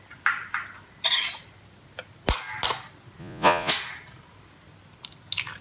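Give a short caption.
Eggs tapped and cracked against the rim of a stainless-steel mixer-grinder jar: a scatter of sharp clicks and clinks.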